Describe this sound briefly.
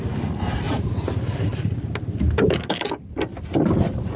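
Camera handling noise: a knitted glove and the wooden boat side rubbing and scraping against the microphone.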